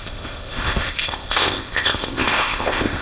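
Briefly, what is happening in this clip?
Plastic bottle being handled and tipped.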